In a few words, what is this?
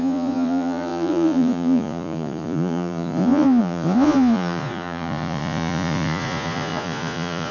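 motorcycle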